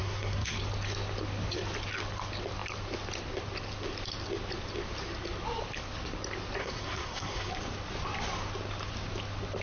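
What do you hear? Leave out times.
Close-miked chewing of spicy instant noodles with bok choy and corn.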